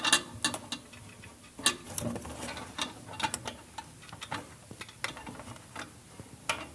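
Irregular small metallic clicks and scrapes of a brass pipe fitting being turned by hand onto the threaded bottom connection of an E61 brew group, with the thread reluctant to catch.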